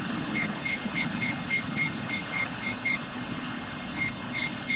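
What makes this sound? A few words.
metal detector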